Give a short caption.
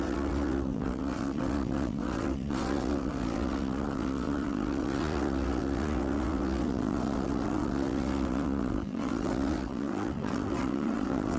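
Dirt bike engine revving up and down as the rider works the throttle along the trail.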